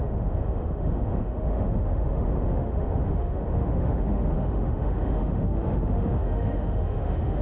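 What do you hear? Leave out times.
Boeing 727-200F's three Pratt & Whitney JT8D turbofans running at taxi power, under heavy wind rumble on the microphone.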